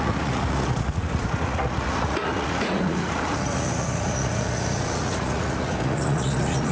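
Telehandler's diesel engine running steadily while its forks are eased into a man basket. About halfway through, a high thin whine joins the engine noise.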